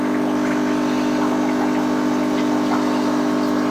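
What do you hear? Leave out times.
Aquarium pump humming steadily.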